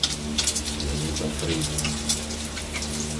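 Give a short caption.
An egg frying in hot oil in a small pan.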